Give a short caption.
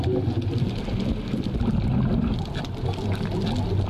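Scuba diver breathing through a regulator underwater.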